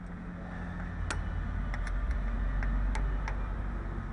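A hammer taps metal a few times, two sharp strikes standing out about a second and three seconds in, with fainter ticks between, over a steady low rumble.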